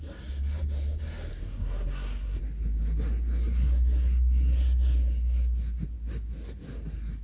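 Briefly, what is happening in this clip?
Microfibre cloth rubbed in repeated back-and-forth strokes over a perforated leather car seat, wiping off the leather cleaner, with a low rumble underneath.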